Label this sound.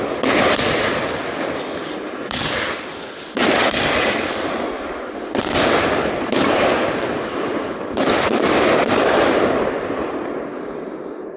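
firework cake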